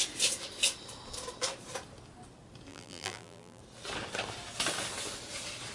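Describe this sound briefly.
Large paper art prints being handled and pulled from a box.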